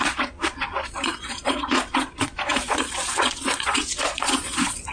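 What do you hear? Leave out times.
Close-miked eating sounds of spicy marinated raw crab with rice: many wet clicks, chewing and crunching.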